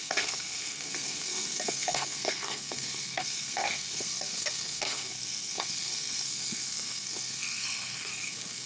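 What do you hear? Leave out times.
Oil sizzling steadily in a frying pan as dried red chillies and garlic fry, with the clicks and scrapes of a metal spatula stirring against the pan.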